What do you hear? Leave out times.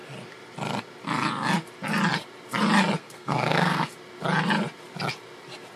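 Yorkshire terrier play-growling as it attacks a plush toy.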